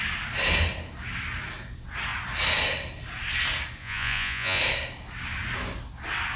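A woman breathing hard and rhythmically while holding a plank: a strong, hissy exhale about every two seconds, with a softer breath between each.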